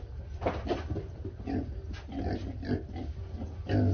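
A group of hungry pigs grunting, many short grunts overlapping, with a few sharper squeaks among them.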